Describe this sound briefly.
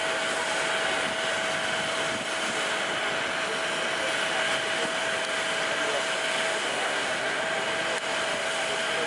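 Jet aircraft turbines running steadily: a constant whine with several steady tones over a broad rushing hiss.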